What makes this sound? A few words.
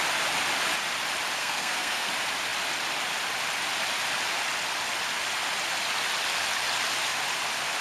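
water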